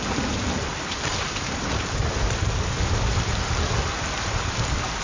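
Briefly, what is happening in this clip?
Heavy rain falling steadily, with low rumbles under it.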